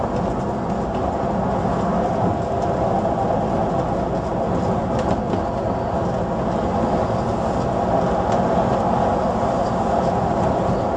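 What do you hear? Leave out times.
AEC Regent III RT double-decker bus's 9.6-litre diesel engine running as the bus drives along, heard from the upper deck.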